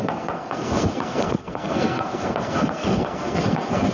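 Chalk writing on a blackboard: a quick run of taps and scrapes as the letters go down, about four or five strokes a second.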